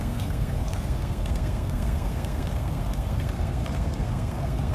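Steady rushing noise with a flickering low rumble: wind buffeting the microphone outdoors, with a few faint ticks.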